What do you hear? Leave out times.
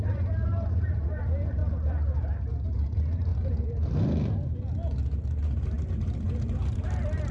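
Drag car engine idling with a steady low rumble under crowd chatter.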